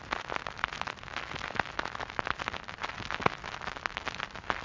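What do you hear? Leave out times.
Turntable stylus riding a spinning vinyl record: a steady hiss of surface noise with many small irregular crackles and pops.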